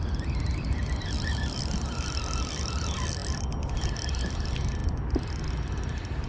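Fishing reel being cranked steadily, winding in line.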